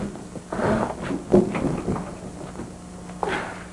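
An oven door and a casserole dish being handled: a few scattered clunks and knocks, the dish being taken out burnt.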